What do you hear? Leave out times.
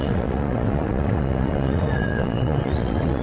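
Many small birds chirping and twittering in short rising and falling calls throughout, over a steady low background rumble.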